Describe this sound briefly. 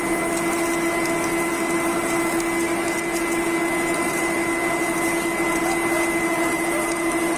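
D51Y-1000 ring rolling machine running: a loud, steady machine drone with a constant whine.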